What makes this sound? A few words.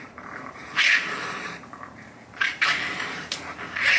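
raccoon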